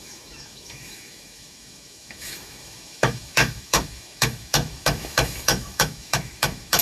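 Wooden mallet tapping a small blade into the end of a wooden staff to shape it. About fifteen sharp knocks start about three seconds in, coming three to four a second and getting softer near the end.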